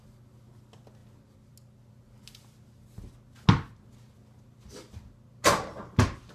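A tennis ball knocking on hard surfaces as it is bounced and shot at an over-the-door mini basketball hoop: one loud knock about halfway through and two more near the end, over a faint steady hum.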